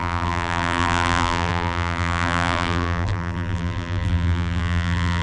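Highway traffic: a vehicle passes close by, its rushing road noise building to a peak a little over a second in and easing off, over a steady low engine hum.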